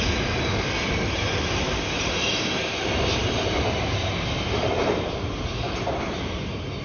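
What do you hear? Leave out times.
Kawasaki PA-5 PATH subway train at an underground platform.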